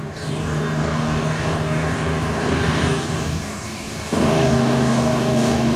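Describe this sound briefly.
The Cummins ISX diesel engine of an International ProStar truck runs under load.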